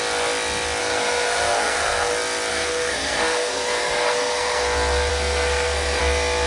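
Corded electric dog clippers with a #10 blade running with a steady buzz as they shave through a dog's body coat.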